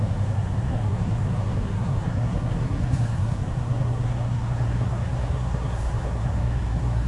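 Semi truck's diesel engine running at low speed while the truck creeps along, heard from inside the cab as a steady low drone. About four and a half seconds in, the engine note drops lower.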